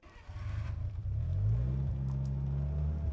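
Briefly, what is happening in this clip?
A cordless drill whirs as it drills out the rivets holding a snowmobile's rear bumper.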